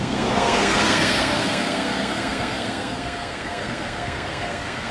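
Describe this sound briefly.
Long container freight train hauled by an EF210 electric locomotive passing close by, its wagons' wheels rumbling steadily on the rails.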